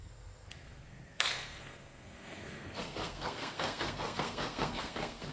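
A single sharp click about one and a half seconds in. From about halfway there is a quick run of rustling and tapping, roughly four or five strokes a second, as a dagger's leather-covered scabbard is handled and hooked onto a trouser belt.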